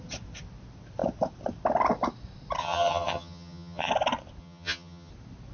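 Raccoon kits calling: a run of short chirps, then two longer buzzy, trilling calls about two and a half and three and a half seconds in, and one more short chirp near the end.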